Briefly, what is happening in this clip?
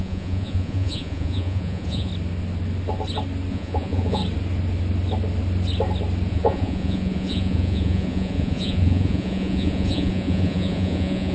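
Sparrows chirping over and over, with a few sharp pecking knocks on a baguette carried loudly through the tent pole and guy line. Under them a steady low engine hum, the lawn tractor, grows louder.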